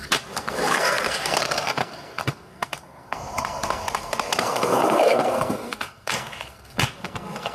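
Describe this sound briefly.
Skateboard wheels rolling on concrete in several runs that swell and fade, broken by sharp clacks of the board hitting the ground.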